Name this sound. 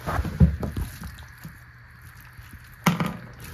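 handling noise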